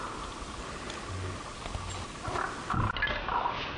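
Axe striking and splitting a log on a wooden chopping block, with one heavy chop about three seconds in and a lighter knock right after it.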